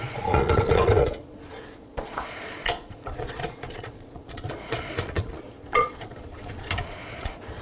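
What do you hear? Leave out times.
Kitchen clatter of bowls and utensils being handled.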